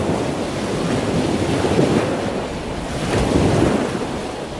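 An ocean wave breaking, then the steady rushing wash of surf and churning foam, easing off slightly near the end.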